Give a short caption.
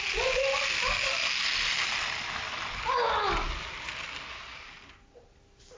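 H0-scale model V100 diesel locomotive and its coaches running past on sectional track.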